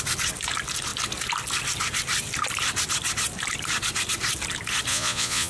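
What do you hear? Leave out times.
Sapodilla fruits being washed by hand in a metal basin of water.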